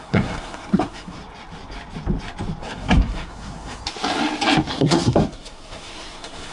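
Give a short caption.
Wooden boards and plywood knocked, shifted and rubbed.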